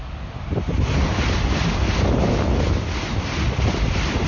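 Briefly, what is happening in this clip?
Tokaido Shinkansen high-speed train passing close by at speed.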